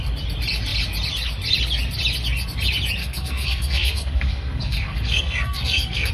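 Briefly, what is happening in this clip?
Birds chirping over and over in the background over a low steady rumble.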